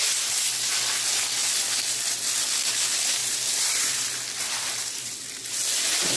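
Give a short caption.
Gloved hands squishing and mixing raw ground pork filling with shredded cabbage and carrot in a glass bowl: plastic gloves rustling and the wet mixture squelching, over a steady low hum.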